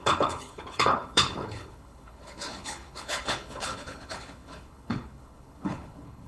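Kitchen clatter in short knocks and scrapes: a spatula scraping and tapping in a frying pan as an omelette is lifted, and a ceramic plate set down on a wooden cutting board. The loudest knock comes about a second in.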